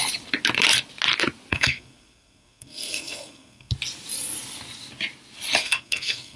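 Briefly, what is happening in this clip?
Thin cardboard cards being slid across a wooden tabletop, picked up one after another and tapped together into a stack: a run of dry sliding rubs and light ticks.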